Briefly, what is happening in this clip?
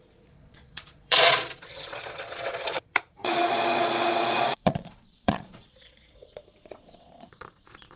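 Countertop blender running in two bursts.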